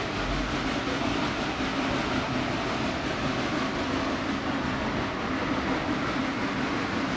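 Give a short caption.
Steady running noise of a steam excursion train heard from aboard an open-sided car: the cars rolling on the rails while the geared steam locomotive ahead works up the grade.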